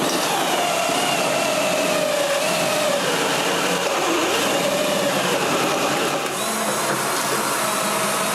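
Cordless drill boring through the steel garage-door track, its motor whine wavering as the bit bites into the metal. The sound dips briefly about six and a half seconds in, then the drilling goes on.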